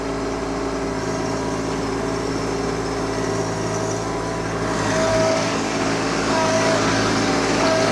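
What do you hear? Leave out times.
TYM T264 subcompact tractor's three-cylinder diesel running under load as its loader grapple digs into dirt and roots.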